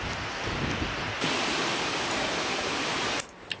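Strong wind blowing, a steady rushing noise that grows louder about one and a half seconds in and cuts off suddenly near the end.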